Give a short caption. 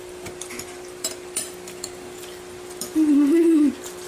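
Metal spoons and forks clinking and scraping on plates of noodles and rice as people eat, with a few sharp clinks.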